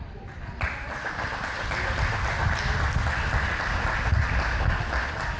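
An audience applauding, breaking out suddenly about half a second in.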